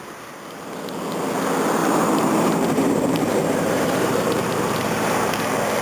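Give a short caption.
Road traffic passing.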